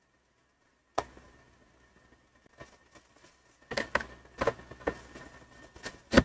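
A single sharp click, then a cluster of clicks and knocks with the loudest near the end: a USB flash drive being pulled out of a computer's port and plugged back in, with handling of the machine.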